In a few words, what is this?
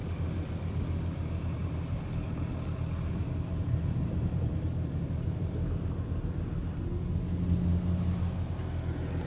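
tractor engine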